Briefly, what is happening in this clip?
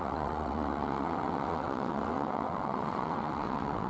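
LiAZ-6213.20 articulated diesel city bus idling amid passing traffic.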